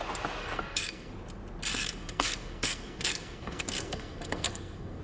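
Irregular sharp clicks and knocks, two or three a second, from hands working plastic and metal parts in a car's engine bay.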